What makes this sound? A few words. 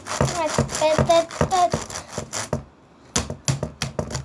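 handling noise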